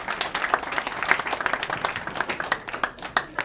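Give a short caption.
Audience applauding.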